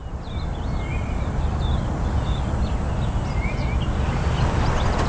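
Outdoor ambience of small birds calling, short chirps and twice a slurred whistle, over a steady low rumble of wind or distant traffic, with a few light clicks near the end.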